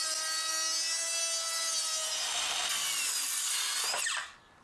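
Handheld router with a half-inch rebating bit running as it cuts a rebate along a pressure-treated board: a steady high whine. About three seconds in it gives way to a circular saw cutting through a board, louder and noisier, whose motor then winds down with a falling whine, followed by a click.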